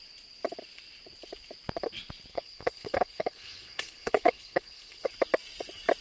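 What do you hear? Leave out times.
A mountain bike clattering along a bumpy dirt trail, with frequent irregular sharp knocks and rattles, under a steady high insect drone.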